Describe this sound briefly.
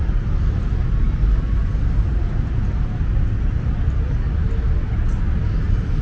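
Steady low rumble of outdoor city ambience, chiefly distant road traffic.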